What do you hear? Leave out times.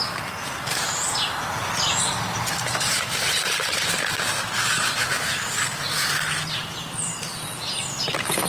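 A paper seed packet rustling and crinkling as it is opened and handled, with fingers pushing seeds into loose potting soil. Small birds chirp now and then in the background.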